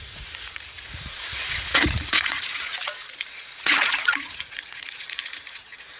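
Thin puddle ice cracking and breaking as a plastic bottle is pushed through it: two sharp cracks about one and a half seconds in, then another about three and a half seconds in with brief crackling after.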